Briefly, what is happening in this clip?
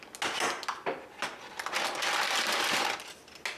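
Metal springform pan being unclipped and its ring worked off a baked cheesecake: a run of sharp metallic clicks and clatters.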